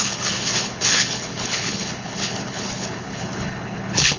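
Plastic food bag crinkling as it is handled, then one sharp snap about four seconds in as the bag's neck is pulled through a desktop tape bag sealer, which wraps it in tape and cuts it off.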